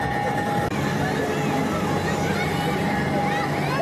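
People's voices and chatter over a steady hum, with a thin held tone running under them.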